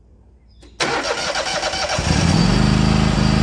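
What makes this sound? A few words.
mower engine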